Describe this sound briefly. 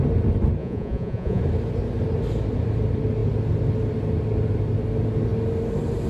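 A car's engine and tyre noise heard from inside the cabin while driving, a steady low hum whose pitch rises and falls a few times as the car speeds up and slows.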